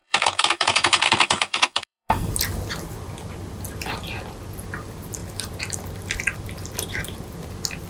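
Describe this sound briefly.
Two cats crunching dry kibble, a steady patter of small crisp crunches.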